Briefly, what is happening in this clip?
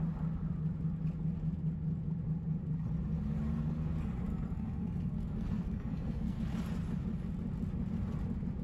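Toyota Glanza Turbo's 1.3-litre turbocharged four-cylinder engine heard from inside the cabin while driving. Its pitch climbs under acceleration and drops back at each automatic gear change, several times over.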